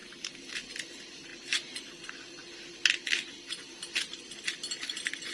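A metal utensil scraping seeds out of a slit fresh green chilli, giving irregular light scratches and clicks, a couple bunched together about two and a half seconds in.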